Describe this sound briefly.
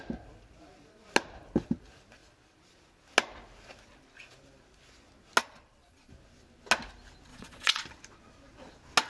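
Hatchet chopping firewood.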